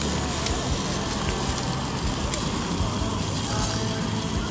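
Meat skewers sizzling and crackling on a Coleman gas camp grill stove: a steady hiss with scattered small pops.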